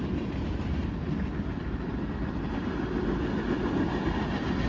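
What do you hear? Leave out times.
Freight train cars rolling past at speed, steel wheels clattering on the rails in a loud, steady rumble.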